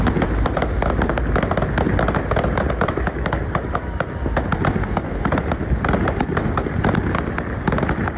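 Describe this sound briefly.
Aerial fireworks display: a dense, continuous barrage of shell bursts and crackling.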